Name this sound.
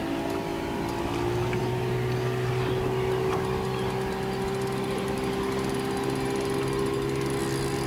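boat motor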